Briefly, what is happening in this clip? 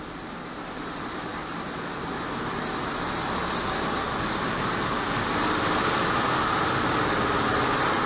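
A pair of ET22 electric freight locomotives running light past the platform.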